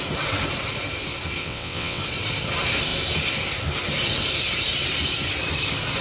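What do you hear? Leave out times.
Open-top hopper wagons of a long coal train rolling past on a curve: a steady rumble and clatter of wheels on rail, with a thin high wheel squeal that comes and goes several times.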